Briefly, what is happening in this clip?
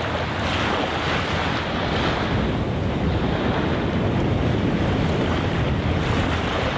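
Aquarium water churning and splashing at the surface where a stream of bubbles breaks, a steady rushing that swells and dips.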